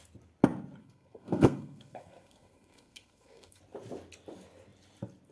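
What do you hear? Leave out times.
A few scattered sharp knocks and clicks of plates and hands during a meal eaten by hand.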